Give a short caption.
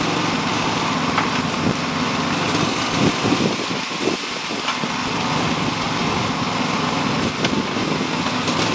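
Tractor engine running steadily at working speed, powering the log loader's hydraulics.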